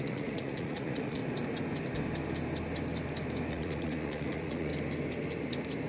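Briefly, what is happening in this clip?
A small machine running steadily, with a fast, even ticking rattle.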